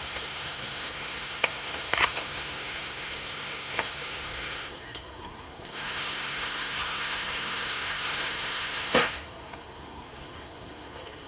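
A Lego Power Functions L motor whirring through the crane's gears as it winds the winch line, hoisting a bucket of bricks as a load test. It runs for about five seconds, stops for about a second, then runs again for about three seconds and stops with a click.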